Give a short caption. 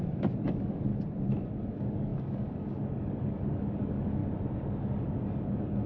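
Steady engine and road drone inside the cab of a Hino tractor unit under way.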